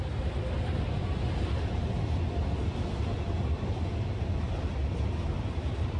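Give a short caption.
Passenger train running at speed, heard from aboard.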